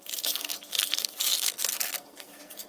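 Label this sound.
plastic bag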